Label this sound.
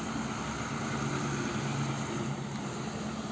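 truck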